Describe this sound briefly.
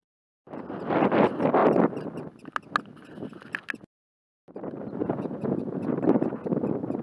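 Footsteps swishing through tall dry prairie grass, with wind buffeting the microphone.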